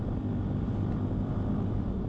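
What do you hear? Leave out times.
CFMoto Papio XO-1 minibike's single-cylinder engine running steadily under way, over a steady rush of road noise.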